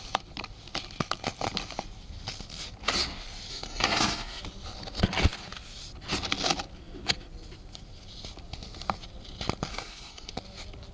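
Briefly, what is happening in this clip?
Fingers crushing molded baking soda domes and rubbing the loose powder.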